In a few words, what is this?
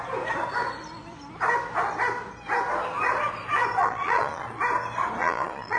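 puppy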